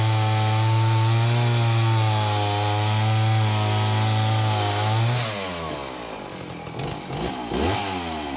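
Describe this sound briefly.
Stihl 041AV 61cc two-stroke chainsaw cutting through a log at full throttle.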